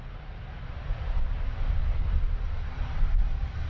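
Short Skyvan's twin turboprop engines with seven-blade propellers at take-off power during the take-off roll: a steady low rumble and propeller noise that grows louder about a second in as the aircraft nears.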